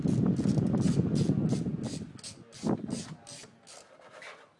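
Hand work at a car's wheel hub and axle end: quick, even scraping strokes, about four a second. A dense rustle under them stops a little over two seconds in, while lighter strokes carry on until near the end.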